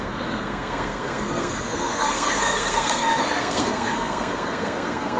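Steady background noise, with a rag rubbing and a few faint metal clicks as the steel shuttle race ring of an old sewing machine is wiped and handled.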